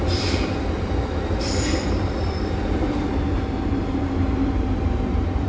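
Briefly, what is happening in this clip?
MTR M-train electric metro car heard from inside while running: a steady low rumble of the wheels on the track, with brief high squeals from the wheels several times.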